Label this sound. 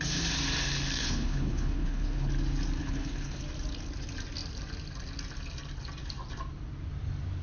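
pouring water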